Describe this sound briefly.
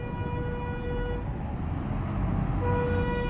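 A bus horn sounding two long, steady blasts.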